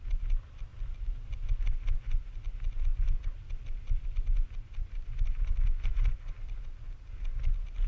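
Low rumble of wind buffeting a moving GoPro's microphone, with frequent irregular clicks and rattles.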